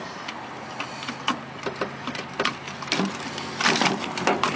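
Irregular clicks, taps and rattles of hand tools, wires and parts against the metal chassis of an old Panasonic FM receiver being taken apart, with a denser cluster of clicks about four seconds in.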